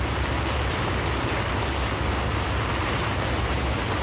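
Steel plane iron rubbed back and forth on a sharpening stone as its bevel is honed by hand: a steady scraping hiss, over a low steady rumble.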